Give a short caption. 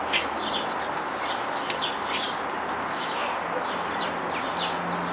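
Small songbirds chirping in many short, high calls, scattered irregularly over a steady background hiss.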